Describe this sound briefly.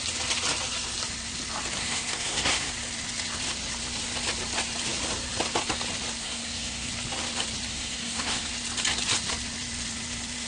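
A kitchen knife cutting luncheon meat on a wooden cutting board: scattered taps and knocks of the blade against the board over a steady low hum.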